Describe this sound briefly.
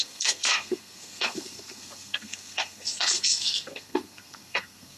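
Pages of a large bound book being turned by hand: a series of short papery rustles and flips.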